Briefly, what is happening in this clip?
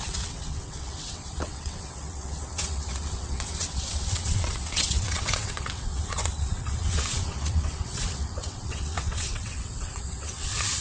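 Scattered light clicks and handling noise from a clear plastic seed-storage case and paper seed packets being handled, over a low steady rumble.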